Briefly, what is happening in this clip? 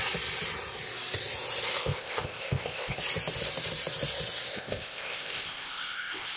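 McCulloch 1385 canister steam cleaner hissing steadily as steam jets from its wand onto the truck's upholstery and trim.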